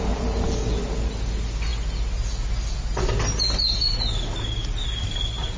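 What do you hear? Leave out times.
A hand kneading flour dough in a glass bowl.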